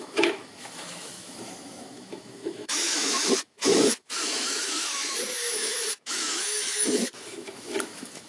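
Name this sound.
cordless drill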